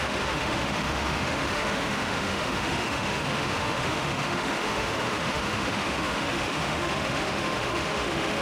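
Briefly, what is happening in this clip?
Steady room noise: an even hiss with no distinct events, like a fan or air conditioning running.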